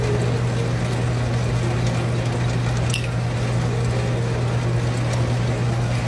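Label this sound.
ice dispenser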